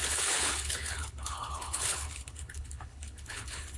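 Tissue paper rustling and crinkling as a wrapped gift is unfolded, loudest in the first second, then dying down to faint rustles.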